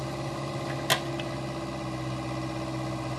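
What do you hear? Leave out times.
Caterpillar 304E mini excavator's diesel engine running steadily while the machine digs wet earth. A few sharp knocks of the bucket and linkage come through.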